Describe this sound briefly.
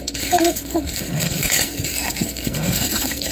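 Raw cucumber being bitten and chewed with a wet crunch, mixed with sharp clicks and clinks of utensils against stainless steel food trays.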